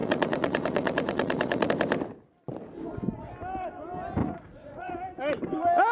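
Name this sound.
machine gun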